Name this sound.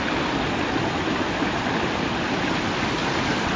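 river rapids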